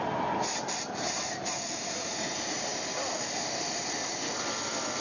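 A loud hiss of gas rushing from an experimental jet rig. It comes in a few short spurts at first, then settles into a steady hiss.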